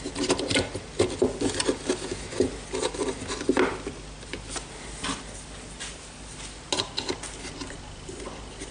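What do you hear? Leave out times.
Plastic parts of a disassembled DeWalt cordless drill being handled: scattered clicks, taps and rubbing as the trigger switch and its wires are fitted into the housing half.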